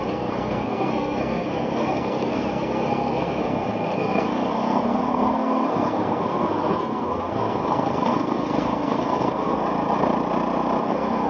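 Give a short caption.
Enduro dirt bike engine running steadily under way on a rough trail, heard from a helmet camera.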